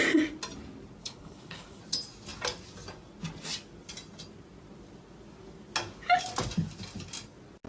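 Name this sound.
cat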